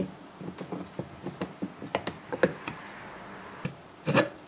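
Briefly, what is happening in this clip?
Hand chisel paring and scraping end grain inside the throat of a wooden Japanese plane block (kanna dai).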